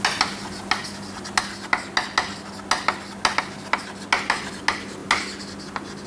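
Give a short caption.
Chalk on a chalkboard during handwriting.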